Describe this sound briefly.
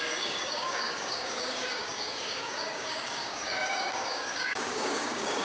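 Outdoor garden ambience.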